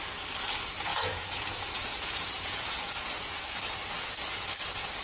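Diced chicken breast frying in a hot skillet: a steady sizzling hiss with a few sharp crackles, the loudest about a second in.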